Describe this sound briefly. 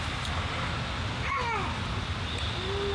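Brief wordless vocal sounds from a voice.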